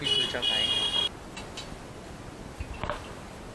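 Busy street-market background with faint voices. About half a second in comes a loud, high buzzing beep in two parts, and a single sharp knock near the end.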